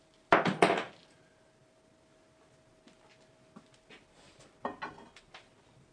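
A steel bar clanking against an old steel basement support jack: two loud metallic strikes about half a second in, ringing briefly, then a short rattle of lighter clinks near the end.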